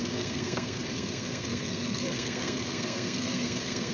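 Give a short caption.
Spaghetti and spinach sizzling in a hot nonstick frying pan while being tossed and stirred with metal tongs.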